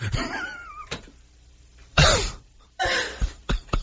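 A man grunting and groaning in anger, with a loud strained grunt about two seconds in and short breathy grunts after it.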